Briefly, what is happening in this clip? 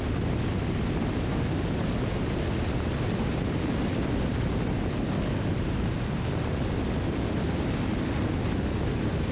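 Steady rush of tyre and wind noise from a car cruising on a highway, even throughout with no pitched engine note standing out.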